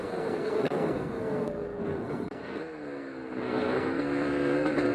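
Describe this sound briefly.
Kawasaki KX250 single-cylinder two-stroke dirt bike engine under way, its pitch rising and falling as the throttle opens and closes.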